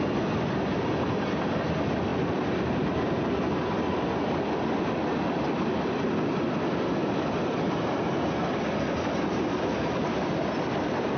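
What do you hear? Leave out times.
Freight cars of a mixed freight train rolling past close by.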